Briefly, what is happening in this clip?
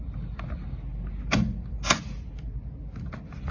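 Irregular clicks, knocks and rattles of a plastic dust shroud being fitted onto an angle grinder's gear head and the tool handled on a wooden table.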